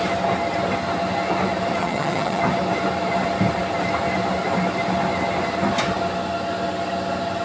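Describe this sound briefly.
Miele Professional commercial washing machine running a 50° whites wash: the drum tumbling the laundry over a steady motor hum and a constant high tone. A few sharp knocks stand out.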